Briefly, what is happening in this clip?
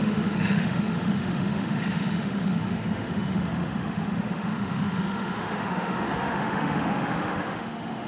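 A tram running past on a city street: a steady low hum and rumble of motor and wheels.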